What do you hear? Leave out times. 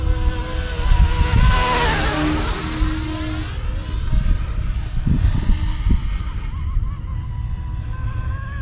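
A YUXIANG F09-S Jayhawk RC helicopter in flight: a steady high whine from its motor and rotors, with the pitch rising and falling several times as it flies back and forth.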